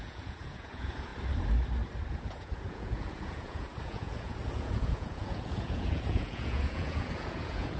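Wind buffeting the microphone in uneven low gusts, the strongest about two seconds in, over a steady hiss of rain.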